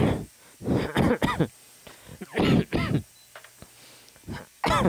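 A man coughing in a fit, five or six coughs with throat clearing between them.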